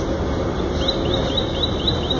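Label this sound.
bird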